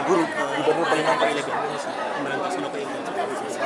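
Several people talking over one another at once: crowd chatter with no single voice standing out.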